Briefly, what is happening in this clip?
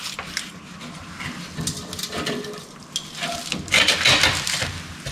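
Scattered clicks, knocks and light clatter of hand work with tools and small metal parts.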